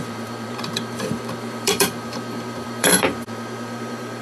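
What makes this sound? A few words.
metal tool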